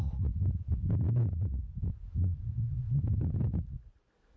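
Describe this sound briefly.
Wind buffeting the microphone: a loud, uneven low rumble.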